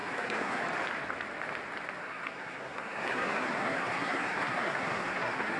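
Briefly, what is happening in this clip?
Large arena crowd applauding.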